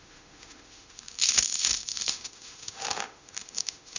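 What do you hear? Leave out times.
Crisp deep-fried potato spirals (tornado potatoes) crunching and crackling as they are broken apart, in about five separate bursts with short quiet gaps between them.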